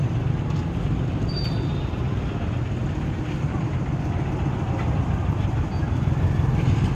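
Street traffic noise from a busy market lane: motorcycle engines running steadily under a general hubbub of distant voices, with a few short high chirps.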